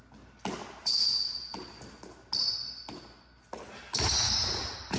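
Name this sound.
basketball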